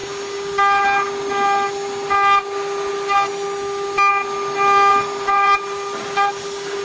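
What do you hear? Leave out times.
CNC engraving machine spindle running with a steady whine while its cutter mills a copper dish.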